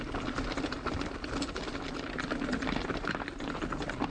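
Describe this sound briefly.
Full-suspension Orbea Occam mountain bike ridden fast over a trail of loose, flat rocks: tyres crunching and clattering over stone and the bike rattling with many quick knocks, over a steady low rumble of wind on the microphone.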